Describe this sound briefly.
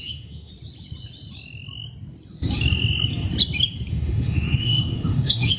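Water pouring and spraying off a fishing lift net as it is hoisted out of a flooded river.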